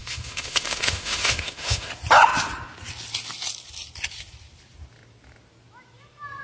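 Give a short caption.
Footsteps and thumps on wooden stairs.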